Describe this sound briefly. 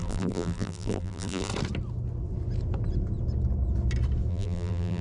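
Handling noise in an inflatable boat.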